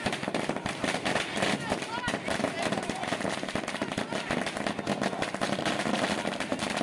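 A long string of firecrackers bursting in rapid, unbroken succession, a dense stream of sharp bangs, with people's voices mixed in.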